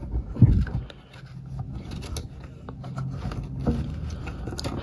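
Plastic toy wrestling ring parts being handled: scattered light clicks and rubbing as the ring ropes are pulled and fitted onto the corner turnbuckle posts.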